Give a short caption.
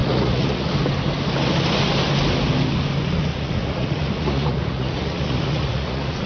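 Sea waves washing, with wind buffeting the microphone and a steady low hum underneath.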